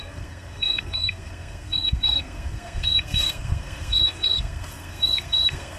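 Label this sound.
drone controller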